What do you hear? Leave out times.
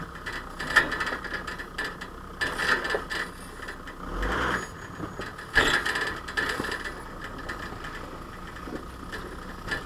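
Four-wheel-drive vehicle's engine running at low speed on a rough rocky track, with repeated knocks and rattles from the body, suspension and load as the tyres go over stones.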